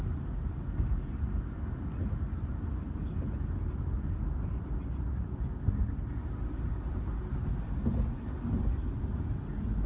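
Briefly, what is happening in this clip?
Road and tyre noise of a car driving on a highway, heard inside the cabin as a steady low rumble.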